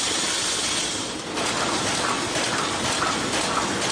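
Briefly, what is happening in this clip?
Automatic welded wire mesh panel machine running, its welding and wire-feeding mechanisms clanking in a fast, repeated clatter.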